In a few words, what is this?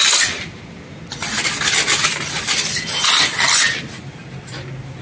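trowel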